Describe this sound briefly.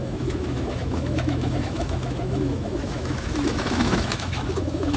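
Barless pouter pigeons cooing continuously in a low, warbling murmur.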